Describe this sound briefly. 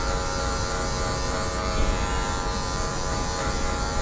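Electric hair clipper fitted with a number 2 guard, running with a steady, faint buzz as it is worked through short hair to lighten the sides of a fade.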